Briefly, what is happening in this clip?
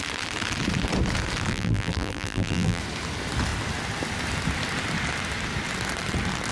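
Car driving on a rain-soaked road, heard inside the cabin: tyre and road rumble with rain on the car.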